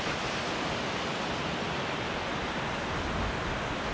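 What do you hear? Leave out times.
Steady rush of a waterfall pouring into a river pool.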